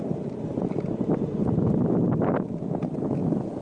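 Wind and handling noise on a camera microphone carried on the end of a moving branch: a rough rumbling rush with scattered knocks, swelling louder about two seconds in.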